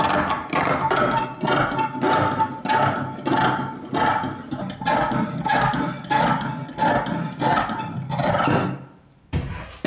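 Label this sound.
scissors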